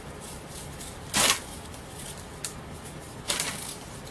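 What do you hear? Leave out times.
Vegetable peeler scraping skin off a raw potato in hurried strokes: several short, separate scrapes.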